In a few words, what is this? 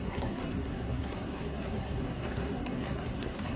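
screwdriver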